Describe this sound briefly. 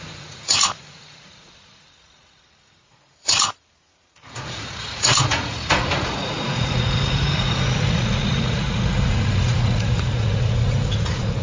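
Dump truck engine running low.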